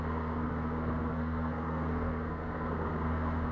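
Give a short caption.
Fiat Abarth 595's turbocharged 1.4-litre four-cylinder exhaust note at a steady motorway cruise, its pitch shifting only slightly with small throttle changes. The microphone sits by the rear number plate, so wind noise runs under it.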